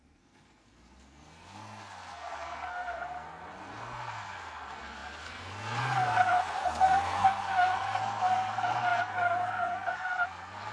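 Mahindra Thar's tyres squealing on asphalt as it drifts in circles, with the engine revving up and down beneath. The squeal is faint at first, builds after a couple of seconds, and is loudest from about halfway on.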